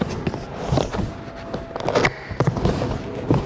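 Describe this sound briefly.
A cardboard box being handled and opened on a wooden table: scraping and rustling of cardboard with a string of irregular knocks and taps as the box is stood up and its lid pulled open.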